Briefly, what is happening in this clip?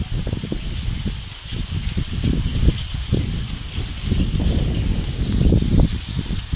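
Irregular low buffeting and rustling on a handheld phone microphone as it is carried through sugarcane.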